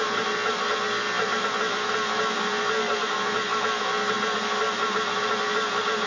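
Electric stand mixer running steadily, its motor humming as it mixes sourdough bread dough.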